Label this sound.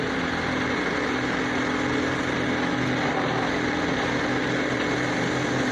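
tractor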